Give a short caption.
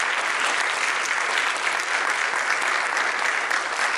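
Audience applauding.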